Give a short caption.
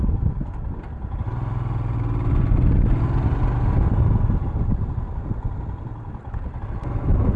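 Motorcycle riding noise picked up by a helmet-mounted camera: heavy wind buffeting over the engine.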